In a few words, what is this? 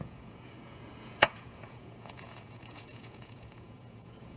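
click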